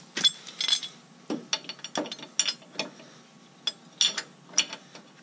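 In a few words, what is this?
spray can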